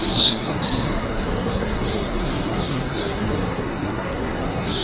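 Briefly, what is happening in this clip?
Wild birds chirping and singing over a faint, steady background hiss.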